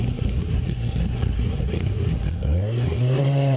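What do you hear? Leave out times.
Nissan SR20DET turbocharged four-cylinder engine of an autocross car, heard from inside the car.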